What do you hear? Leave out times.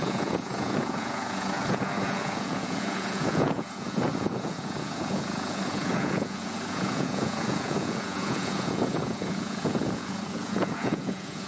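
Fire and disaster-prevention helicopter hovering low with a slung water bucket: continuous loud rotor and engine noise with a rapid flutter, over a steady high whine.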